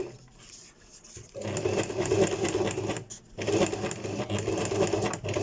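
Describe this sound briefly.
Electric household sewing machine stitching through fabric.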